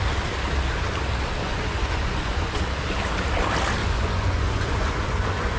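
Shallow river water running over rocks, with a steady low rumble of wind on the microphone. A short swish of water about two thirds of the way through as the hand net is worked in the shallows.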